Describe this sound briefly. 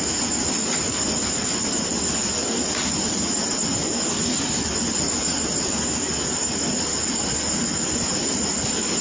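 A steady, faint high-pitched background whine.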